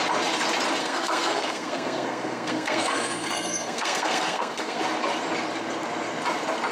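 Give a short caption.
Automated side-loading garbage truck emptying a green-waste cart.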